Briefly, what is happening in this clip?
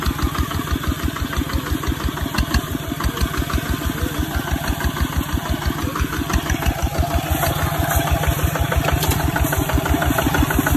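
Single-cylinder diesel engine of a two-wheel walking tractor running steadily, with a fast, even pulsing beat.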